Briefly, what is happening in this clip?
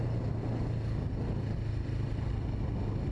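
Suzuki GS500E's air-cooled parallel-twin engine running under way, a steady low drone.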